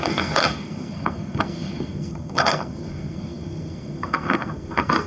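Small Lego builds being set down one by one on a plastic turntable: a scattered series of light clicks and taps of plastic on plastic, the sharpest about half a second in.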